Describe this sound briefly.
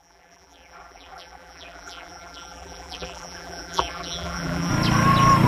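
Rural outdoor ambience fading in from silence.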